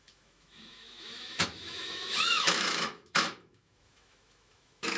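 Cordless drill driving screws in two short runs, about two seconds in and again near the end, with a few sharp knocks between.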